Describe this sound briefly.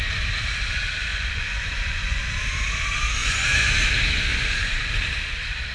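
KTM Freeride E electric supermoto's motor whining.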